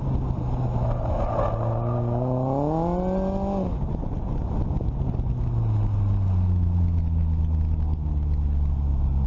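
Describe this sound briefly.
Supercharged 2006 Chevrolet Cobalt LS 2.2-litre four-cylinder on an autocross run, its revs climbing and dropping several times between corners, the last climb the highest.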